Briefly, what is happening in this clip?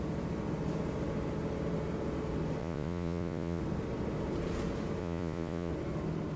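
Diesel engine of a single-deck bus, heard from inside the passenger saloon as the bus drives along. The engine note eases off and picks up again.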